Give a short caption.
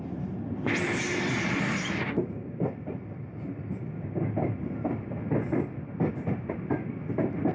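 Passenger express train running at speed, heard from aboard: a steady rumble of wheels on the track.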